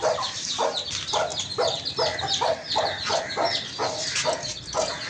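A hen clucking with chicks peeping: a steady run of short calls, about three a second.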